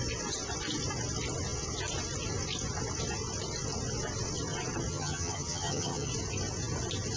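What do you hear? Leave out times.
A thin stream of tap water running steadily into a stainless steel sink while soapy hands rub lather together, with scattered small wet clicks and squelches.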